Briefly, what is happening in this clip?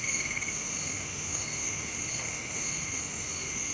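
Night chorus of frogs and insects.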